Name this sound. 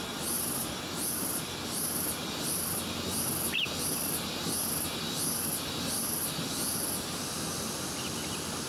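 insect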